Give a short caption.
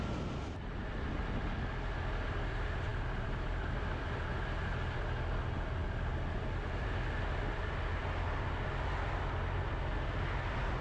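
Triumph Tiger 1200 motorcycle's three-cylinder engine running under way, heard from on the bike as a steady low rumble with road and wind noise.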